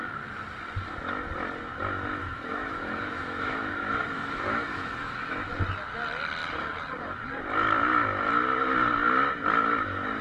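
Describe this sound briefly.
Dirt bike engine heard from the onboard camera, revving up and falling back again and again through the gears as the bike is ridden hard round a motocross track.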